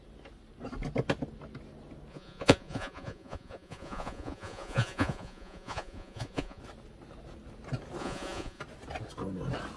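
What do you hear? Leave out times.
Scattered light clicks, knocks and rustles of wiring and plastic connectors being handled and plugged in behind a van's stripped-out dashboard.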